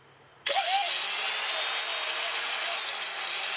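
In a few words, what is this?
grinder motor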